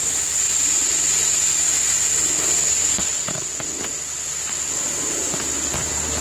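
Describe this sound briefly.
Air hissing out through the open valve of a deflating inflatable vinyl whale, with a steady high whine over it and scattered crackles and clicks.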